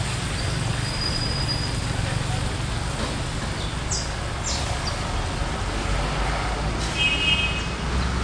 GRABACIÓN STEREO, TASCAM DR-40 REALIZADO POR: JOSÉ LUIS MANTILLA GÓMEZ
20 June, 13:25